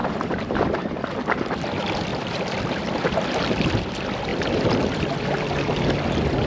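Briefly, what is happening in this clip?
Wind buffeting the microphone and water splashing against the hull of a small inflatable boat under way, as an irregular rushing noise.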